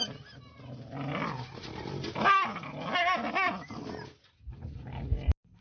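Small puppies whining and yelping in short wavering cries, with some low growling as they play. A brief low rumble near the end cuts off abruptly.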